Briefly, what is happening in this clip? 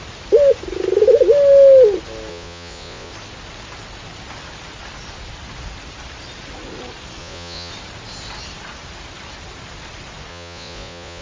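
Caged puter pelung (ringneck dove) cooing in low calls that fall in pitch.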